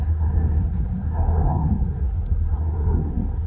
Vyžuonos, Lithuania, study of high voltage pole
contact microphones on high voltage pole's support wire and earthing wire. day is quite windy so there are a lot of sounds.
Utenos rajono savivaldybė, Utenos apskritis, Lietuva, 1 November 2019, 15:15